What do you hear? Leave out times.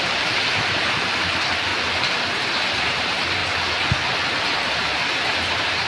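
Heavy rain falling steadily, splashing on wet ground, with water running off a roof edge. A few faint separate drops or ticks stand out from the even downpour.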